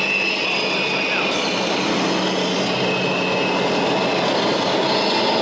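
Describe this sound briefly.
Several radio-controlled model Scania trucks driving in a slow convoy: a steady, dense mechanical whir with a constant low hum and a high whine over it.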